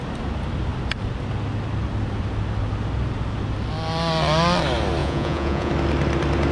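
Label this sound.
chainsaw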